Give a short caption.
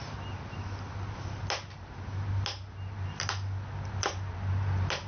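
Pressure flaking a Texas tabular flint preform with a copper-tipped pressure flaker.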